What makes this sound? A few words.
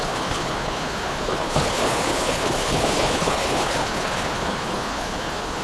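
noise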